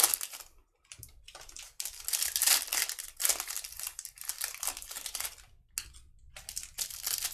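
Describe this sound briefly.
Trading-card pack wrappers crinkling and tearing as packs are opened and handled, in three stretches of rustling with short pauses between.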